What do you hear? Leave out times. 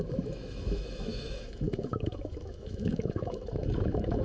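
Underwater audio of scuba breathing.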